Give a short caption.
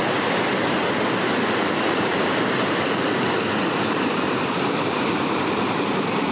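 Mountain stream tumbling over mossy boulders in small cascades: a steady, loud rush of whitewater with no breaks.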